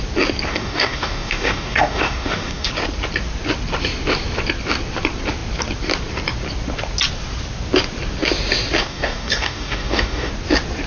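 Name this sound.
chewing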